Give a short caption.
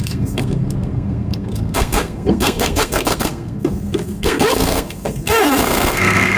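Impact wrench run on a car's front wheel nuts.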